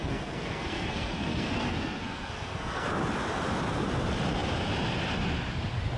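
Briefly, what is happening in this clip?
Ocean surf breaking and washing up the sand in swelling rushes, with wind rumbling on the microphone.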